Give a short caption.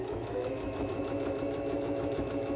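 Electric sewing machine running steadily, stitching a gathered sleeve into a bodice with an even, rapid rhythm.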